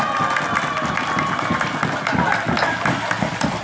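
Crowd applause after an opening announcement: many separate hand claps, uneven and scattered, with a faint murmur of voices under them.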